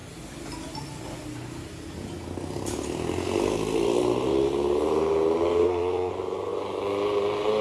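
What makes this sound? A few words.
vehicle engine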